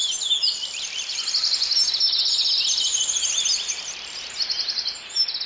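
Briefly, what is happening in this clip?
A dense chorus of birds singing, with many short, high, trilling chirps overlapping one after another over a faint background hiss, a forest soundscape.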